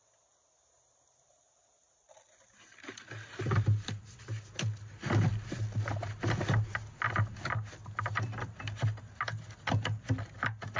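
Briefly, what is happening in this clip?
A car battery being handled and set into its metal-and-plastic tray.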